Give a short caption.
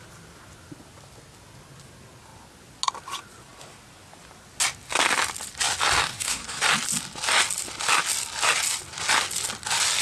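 Salt being ground over raw steaks from a hand-held salt grinder.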